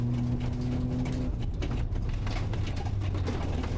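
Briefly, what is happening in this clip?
Rally car engine pulling hard, heard from inside the cabin, with the revs rising and dropping with gear changes. Gravel crackles and rattles under the car throughout.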